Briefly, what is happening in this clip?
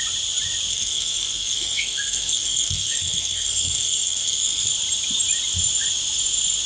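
Steady, high-pitched insect chorus that swells gradually louder, with a few short bird chirps scattered over it.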